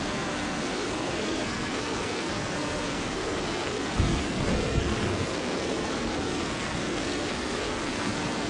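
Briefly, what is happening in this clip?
Steady rush of wind over the onboard camera microphone of a fast-flying RC plane.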